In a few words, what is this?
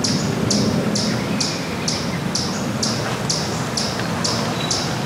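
animal call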